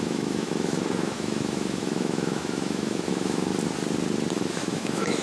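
Five-week-old kitten purring faintly and steadily as it is stroked, a fine, even, pulsing rumble.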